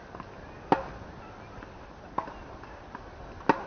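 Tennis ball being struck by rackets and bouncing on a hard court during a rally: three sharp pocks about a second and a half apart, the loudest about a second in and near the end, with fainter pocks in between.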